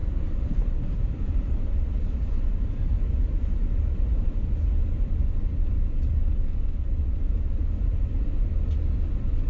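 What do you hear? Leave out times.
Car driving along, heard from inside the cabin as a steady low rumble of engine and road noise.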